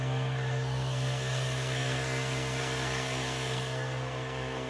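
Honda GX35 four-stroke single-cylinder engine on a small kayak outboard running steadily at about 80% throttle, pushing the loaded canoe. Heard close up on a phone microphone, somewhat distorted.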